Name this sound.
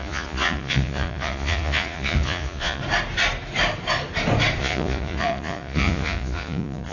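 dog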